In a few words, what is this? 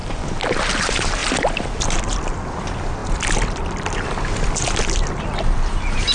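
paddling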